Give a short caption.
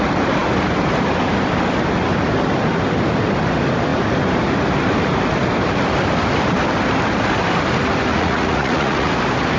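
River rapids rushing steadily over rocks and shallows.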